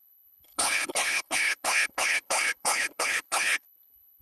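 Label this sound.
predator call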